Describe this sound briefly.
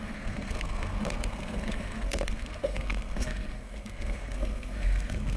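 Mountain bike rolling fast down a rough dirt and stone track: a steady low rumble of wind on the bike-mounted camera's microphone under the hiss of the tyres, with irregular sharp knocks and rattles as the bike jolts over bumps.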